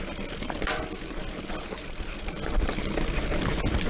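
Enduro mountain bike riding fast down a rough forest trail: frame and chain rattling, with scattered sharp knocks as the tyres hit roots and stones over a steady low rumble.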